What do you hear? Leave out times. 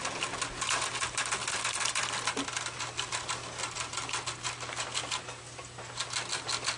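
Pet rats licking at a water bottle's metal sipper tube, several drinking at once: a fast, continuous patter of sharp clicks.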